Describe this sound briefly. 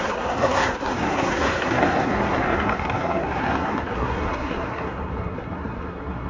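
Skateboard wheels rolling on concrete, with the sharp clacks and knocks of the board being popped and landing again and again.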